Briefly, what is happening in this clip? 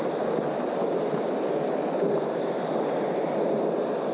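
Steady rushing noise of wind buffeting the camera microphone, with tyres rolling over dirt and rock, as a mountain bike descends a rocky trail.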